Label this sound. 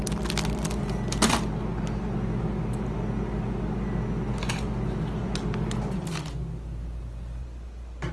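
eating noises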